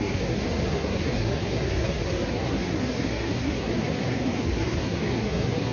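Steady, even rushing noise with a low, flickering rumble underneath, unchanging throughout.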